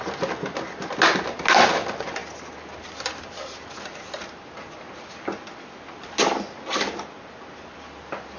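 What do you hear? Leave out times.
Plastic case parts of an HP G71 laptop being pried and unclipped by hand.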